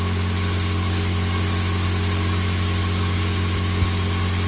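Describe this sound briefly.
Ideal Praktik 40 air plasma cutter cutting through 10 mm steel flat bar: a steady, loud hiss of the plasma arc and air over a constant hum.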